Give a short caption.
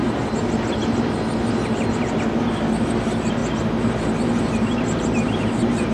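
Steady, even mechanical rumble with a low hum, unbroken throughout.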